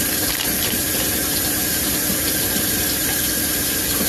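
A steady rushing noise, with a few faint crinkles of a plastic pouch being handled in the first second.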